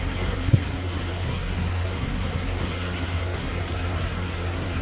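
Steady rain falling onto standing floodwater and wet grass, an even hiss.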